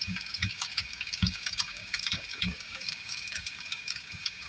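Metal spoon stirring instant peanut sauce with water on a plate, clinking and scraping against it in irregular clicks and soft knocks. Under it, a steady faint hiss of an egg frying in a pan on a portable gas stove.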